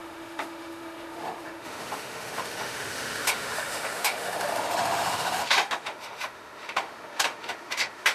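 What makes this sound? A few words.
spatula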